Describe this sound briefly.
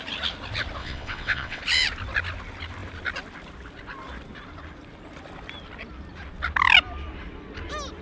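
Loud bird calls, about four in all.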